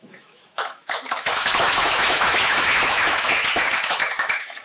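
Audience applauding in a lecture hall. The applause starts about half a second in, keeps up steadily, and dies away near the end.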